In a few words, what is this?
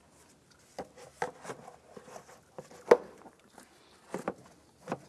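air box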